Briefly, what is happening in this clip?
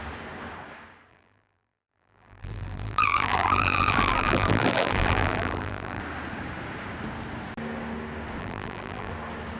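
Road traffic noise broken by two car crashes.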